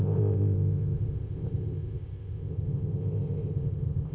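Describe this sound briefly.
Subaru Levorg Layback's turbocharged CB18 flat-four with unequal-length headers, heard at the tailpipe of an STI performance muffler while the car is driven. The exhaust note rises and falls in pitch through several accelerations and lift-offs.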